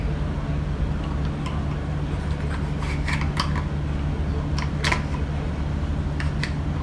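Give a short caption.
Scattered light plastic clicks and handling knocks as a phone in its case is pressed and slid into the spring clamp of a DJI Mavic Mini remote controller, over a steady low hum.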